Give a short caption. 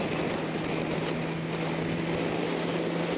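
Motorcycle engine holding a steady drone at constant cruising speed, with wind rushing over the microphone.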